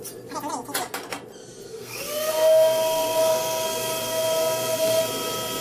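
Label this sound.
power tool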